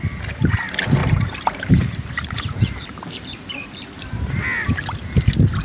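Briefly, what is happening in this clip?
Water sloshing and splashing in a clay pot as hands scrub small fish clean, with wet fish set down on stone. Birds call a few times in the background.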